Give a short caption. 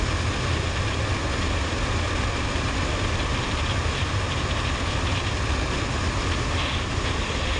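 Freefall wind rushing over a helmet-mounted camera's microphone, a loud, steady roar of buffeting air.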